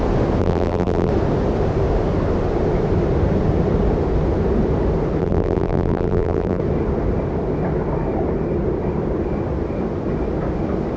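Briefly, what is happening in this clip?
Wind blowing steadily through bare trees, a low rushing noise without a break.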